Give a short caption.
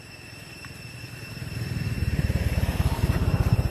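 Low, pulsing engine rumble of a passing motor vehicle, likely a motorbike.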